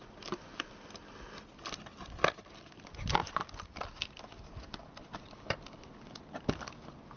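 Cardboard box and plastic packaging being handled while a small plastic toy horse is worked free: scattered clicks, taps and crinkles, with a louder cluster of knocks about three seconds in.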